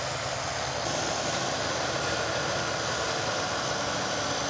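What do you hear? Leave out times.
John Deere 7530 tractor's six-cylinder diesel running steadily under load while pulling a Kuhn Speedliner 4000 seed drill across the field, heard from outside with a steady hiss over the engine.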